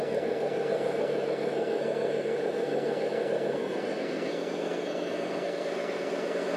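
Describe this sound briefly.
Engine sound of a radio-controlled 1:14-scale-style Mercedes-Benz SK 6x6 tipper truck, running and revving steadily.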